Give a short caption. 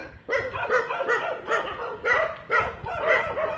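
Dogs barking and yipping rapidly and without let-up.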